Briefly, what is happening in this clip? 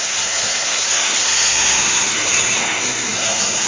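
Municipal snowplow truck with a spreader body driving past close by.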